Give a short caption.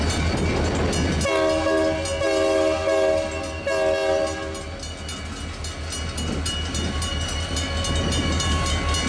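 Freight train passing over a road grade crossing: diesel locomotives rumbling by.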